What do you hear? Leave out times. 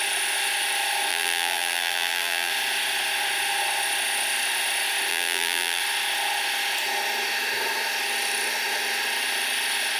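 Milling machine spindle and gear drive running steadily while a twist drill bores into a metal block under flood coolant.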